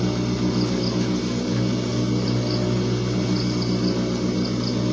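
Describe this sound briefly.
Industrial sewing machine's electric motor running idle with a steady low hum, the needle not stitching. Faint short high chirps come and go over it.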